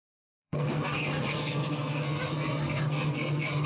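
Engine of a moving road vehicle running steadily with road noise, starting suddenly less than a second in. A light high pulsing repeats about four times a second over the hum.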